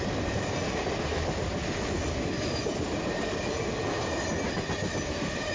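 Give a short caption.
Empty coal hopper cars rolling past at speed: steel wheels rumbling and clattering over the rails, with steady high-pitched wheel squeal over the top.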